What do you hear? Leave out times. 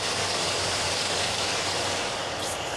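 Steady engine-room machinery drone.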